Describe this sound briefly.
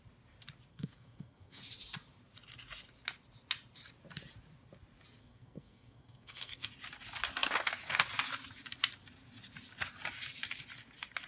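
A sheet of origami paper being folded and creased by hand: bursts of crisp rustling and scraping as fingers press and run along the folds, with short quiet pauses between them.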